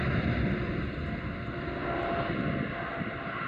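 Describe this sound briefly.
Jet engines of a Boeing 777-200ER airliner on its landing roll on a wet runway: a loud, steady rush of engine noise that gradually fades as the aircraft slows.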